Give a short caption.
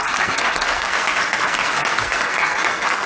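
Audience applause.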